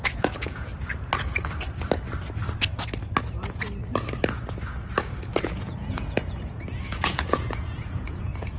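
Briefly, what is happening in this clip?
Pickleball paddles hitting a plastic pickleball back and forth in a long rally.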